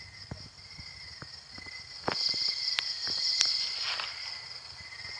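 Night-time insect chorus: a steady high-pitched trilling that swells louder about two seconds in, over a fainter, lower trill, with scattered faint clicks.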